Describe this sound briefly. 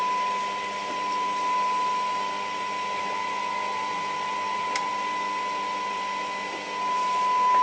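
Transistor radio's loudspeaker playing a steady 1 kHz test tone from an FM signal generator during FM alignment.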